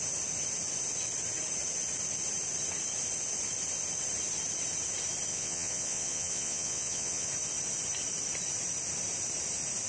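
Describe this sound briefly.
Steady high-pitched drone of forest insects.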